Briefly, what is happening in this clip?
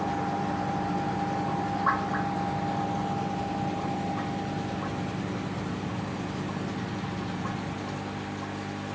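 Aquarium pump humming steadily, with a few short, faint clicks scattered through.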